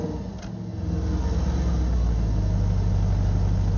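Audi RS5's 4.2-litre V8 just after start-up: the start-up flare dies down in the first second, then the engine settles into a steady idle at about 1,000 rpm.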